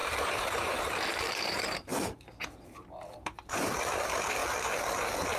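Normcore manual hand grinder being cranked, coffee beans crunching and scraping through its burrs. The grinding breaks off about one and a half seconds in, with a single knock, then resumes about three and a half seconds in.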